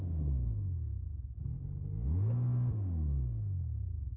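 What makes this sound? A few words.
snowmobile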